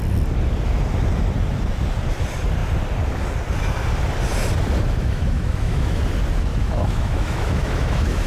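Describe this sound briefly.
Strong wind buffeting the action camera's microphone as a steady low rumble, over the hiss of small surf waves breaking and washing on the sand, with a few brief louder splashes.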